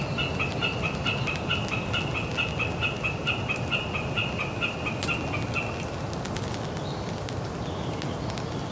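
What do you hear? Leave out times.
Birds calling over a spring marsh.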